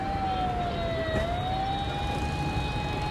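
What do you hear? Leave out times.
A siren wailing in slow sweeps: its pitch rises quickly.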